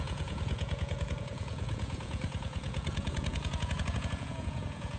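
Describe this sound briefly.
Single-cylinder diesel engine of a Kubota two-wheel walking tractor running steadily under load while pulling a plow through the soil, with a rapid, even knock of firing strokes.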